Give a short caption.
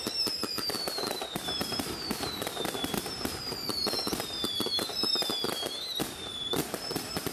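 Multi-shot consumer aerial firework cake firing.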